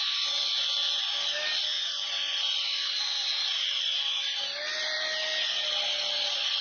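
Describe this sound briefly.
Angle grinder cutting through a metal rod: a steady motor whine over a harsh grinding hiss, the pitch wavering as the wheel bites and eases.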